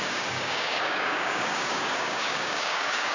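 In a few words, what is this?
ice skates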